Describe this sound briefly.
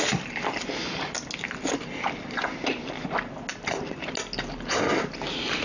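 A person chewing food close to the microphone: many short wet clicks and smacks of the mouth.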